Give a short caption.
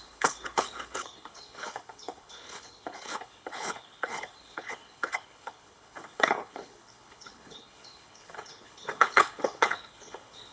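A steady hiss.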